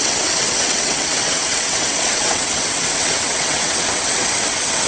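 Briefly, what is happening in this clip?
Waterfall.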